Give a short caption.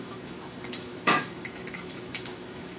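Snow crab leg shells being cracked, snapped and pulled apart by hand: scattered sharp cracks and clicks.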